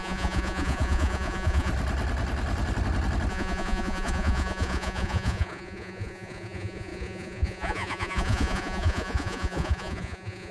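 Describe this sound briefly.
2003 Yamaha RX1 snowmobile's 1000cc four-cylinder four-stroke engine running.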